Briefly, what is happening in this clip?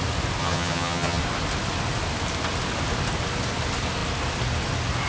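A steady hiss over a low rumble, with faint scattered crackles throughout.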